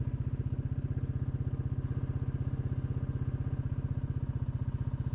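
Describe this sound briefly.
Royal Enfield Meteor 350's single-cylinder engine idling steadily.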